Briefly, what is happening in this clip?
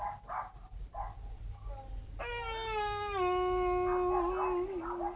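A dog howling: two long, held wails that step up and down in pitch, with a run of short yelps between them.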